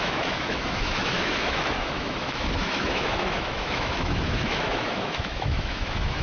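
Baltic Sea surf washing in on the shore, swelling and easing every few seconds, with wind rumbling on the microphone.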